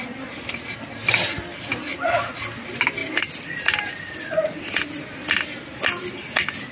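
Small fish being scaled and cut on a boti, a curved blade fixed upright at floor level: a string of short, sharp scrapes and clicks, about one a second, as each fish is drawn against the blade.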